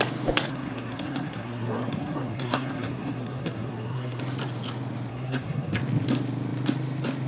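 Steady low hum with light clicks and crackles scattered irregularly over it.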